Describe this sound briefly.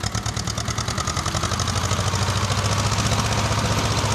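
Vladimirets T-25 tractor's two-cylinder air-cooled diesel running close by, with a steady rapid chugging.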